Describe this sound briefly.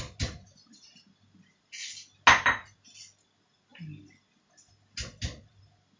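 Pestle pounding garlic in a black stone mortar: irregular sharp knocks, some in quick runs of two or three.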